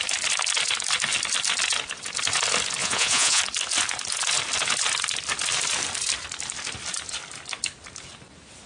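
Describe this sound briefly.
Thin clear plastic bag crinkling in repeated bursts as hands open it and pull a towel out.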